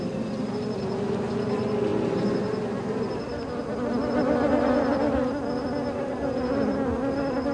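A mass of African honey bees buzzing around a hive being harvested for honey: a steady drone whose pitch wavers and shifts. A faint high, pulsing trill repeats behind it.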